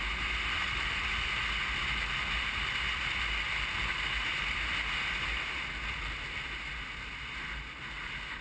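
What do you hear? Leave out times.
Wind rushing over the microphone of a camera mounted on a moving motorcycle, with the motorcycle's engine running underneath, its pitch rising and falling gently.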